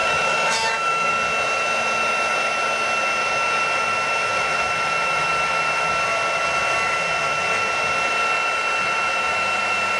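CNC router spindle running at a steady high-pitched whine while its bit carves a wooden cylinder turning on the router's rotary axis, over a constant hiss of cutting.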